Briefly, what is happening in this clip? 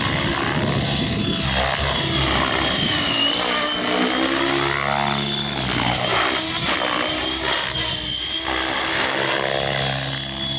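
Avant Aurora 90 electric RC helicopter spooling up.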